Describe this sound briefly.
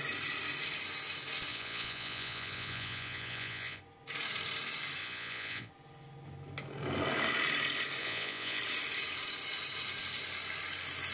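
Bowl gouge cutting across the face of a large wooden disc spinning on a wood lathe, in long passes broken by short pauses. In the pauses the lathe motor's steady hum is left.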